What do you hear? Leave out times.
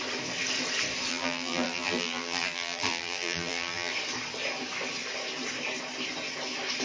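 Water running and splashing steadily as a small wet dog is bathed on a tiled floor, water poured over its coat from a plastic dipper and its fur rubbed by hand.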